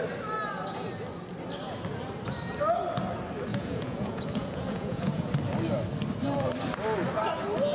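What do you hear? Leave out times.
A basketball bouncing on a hardwood court with sharp, repeated knocks, amid indistinct voices of players and spectators, echoing in a large hall.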